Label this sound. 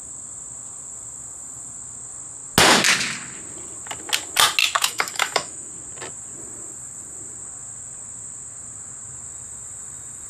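rifle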